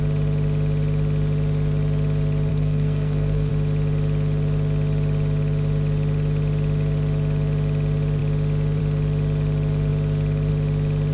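Steady electrical hum with a faint hiss. Nothing else is heard: no fire crackle and no voices.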